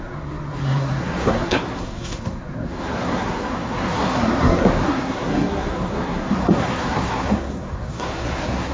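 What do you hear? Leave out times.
A Kuppet plastic portable twin-tub washing machine being handled while it is set up: scattered knocks, clunks and rattles as the machine, its lid and its hose are moved.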